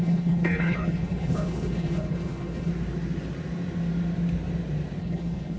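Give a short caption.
TTC subway train humming steadily with a low rumble at the station platform.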